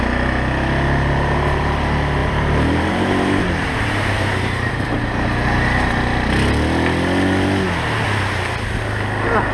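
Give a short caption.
Honda CRF230F dirt bike's single-cylinder four-stroke engine under way on a trail, revving up and easing off over and over.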